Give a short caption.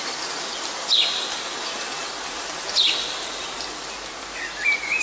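Recorded nature soundscape of birds chirping, short quick downward-sliding calls scattered throughout, over a steady hiss.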